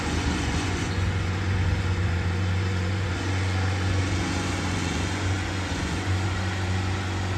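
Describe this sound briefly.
Turbocharged Powertrac 7000 tractor's diesel engine working hard under load as it drags a disc harrow through loose soil.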